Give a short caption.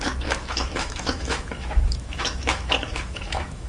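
Close-miked eating: chewing and biting of spicy braised beef short ribs, cabbage kimchi and glass noodles, full of small wet clicks, with a metal spoon and chopsticks knocking on the dishes now and then.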